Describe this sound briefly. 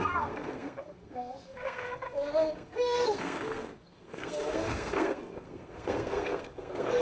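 A toddler's wordless vocalizing: drawn-out, high-pitched whiny calls that slide in pitch.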